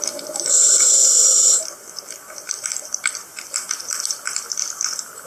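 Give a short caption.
Scuba diver breathing through a regulator underwater: a short hiss on each inhale and a gurgling rush of exhaled bubbles on each exhale, in a slow cycle of about four breaths with quiet gaps between.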